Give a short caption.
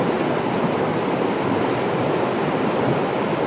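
Steady rush of a river's flowing water, an even hiss with no breaks.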